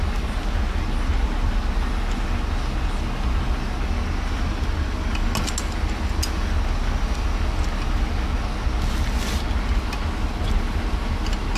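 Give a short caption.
Steady low background rumble with occasional short metallic clicks and knocks of a wrench working a welded-on exhaust stud on a cast aluminium LSX cylinder head.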